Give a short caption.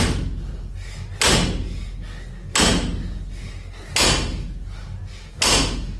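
Loaded barbell with 20 kg bumper plates, 100 kg in all, hitting a wooden lifting platform at the bottom of each deadlift rep.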